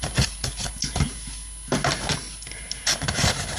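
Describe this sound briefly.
Handling of a metal ring binder, glossy card packaging and sheets of paper: scattered clicks, taps and rustles.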